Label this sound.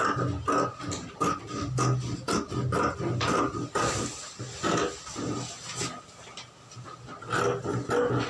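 chalk on fabric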